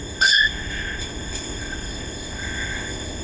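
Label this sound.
cockatiel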